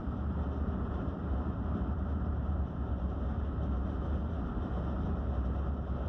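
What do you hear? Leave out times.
Motor yacht's engine running steadily at low manoeuvring speed, a deep drone heard from inside the helm cabin.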